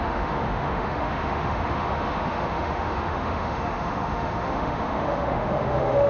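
Freight train's covered hopper wagons rolling away along the track, a steady rumble of wheels on rail. A steady high squeal joins about five seconds in.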